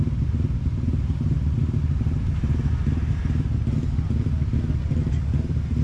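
Steady low rumble of a vehicle on the move: engine and road noise.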